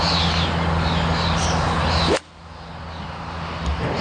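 A golf iron swung through long rough with a short rising swish, striking the ball once about two and a half seconds in. Birds chirp in the background before the strike.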